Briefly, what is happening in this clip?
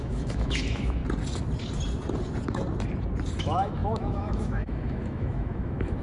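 Tennis ball struck by rackets and bouncing on a hard court.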